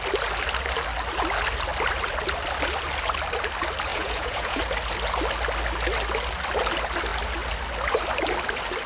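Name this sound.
stream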